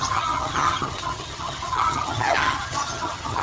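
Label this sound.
chicken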